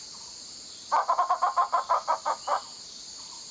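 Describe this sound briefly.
Grey peacock-pheasant calling.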